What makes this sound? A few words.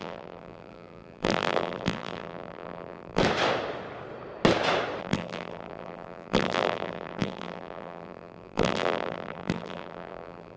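fireworks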